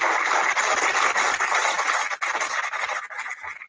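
Audience applauding, heard through a video call's shared-screen audio; it cuts off abruptly near the end.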